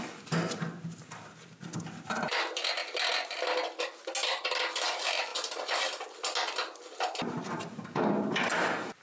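Screwdriver working the rusty igniter screws out of a gas grill burner's bracket: faint, scattered metal clicks and scrapes, busier from about two and a half seconds in until near the end.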